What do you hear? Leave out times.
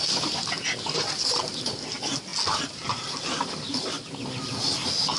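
French bulldog puppies snuffling and making small noises as they nose around a water-filled plastic paddling pool: many short, irregular sounds over a steady high-pitched hiss.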